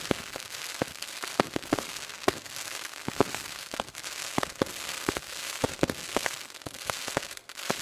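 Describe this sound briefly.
Fireworks.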